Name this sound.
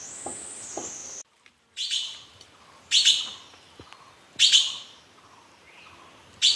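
insect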